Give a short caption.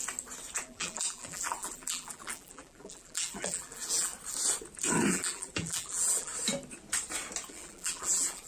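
Close-miked mouth sounds of a person eating rice and pork curry by hand: wet chewing and lip smacking in a steady run of small clicks.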